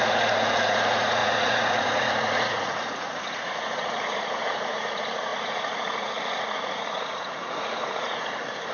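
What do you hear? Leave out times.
Steiger PTA-325 articulated tractor's turbocharged six-cylinder Caterpillar 3406 diesel working steadily under load while pulling a strip-till bar.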